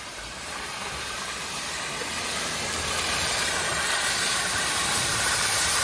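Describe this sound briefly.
2005 Toyota RAV4 engine and tyres as the SUV drives up a muddy dirt track, growing steadily louder as it approaches and passes close by.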